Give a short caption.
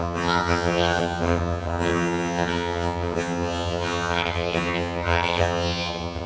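Basketball game on a hardwood gym court: a basketball bouncing as it is dribbled, among many voices of players and spectators.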